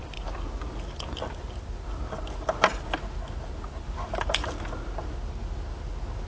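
Plastic wiring-harness connectors and loose wires being handled and plugged together: scattered light clicks and rustling, the sharpest click about three seconds in, over a steady low hum.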